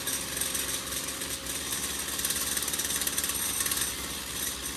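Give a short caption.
Backpack brush cutter's small petrol engine idling steadily while its carburetor idle-speed screw is adjusted, bringing the idle down so the centrifugal clutch stays disengaged and the cutting blade no longer spins at idle.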